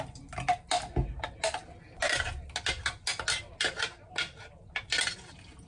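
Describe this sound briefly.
A metal spoon clinking against a glass tumbler, a quick run of a dozen or so sharp clinks, as yogurt is scooped into the glass.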